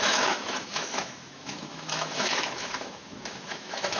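Wrapping paper and a paper gift bag crinkling and rustling in short, irregular bursts as a cat noses and burrows through them. The loudest bursts come in the first half second and again about two and a half seconds in.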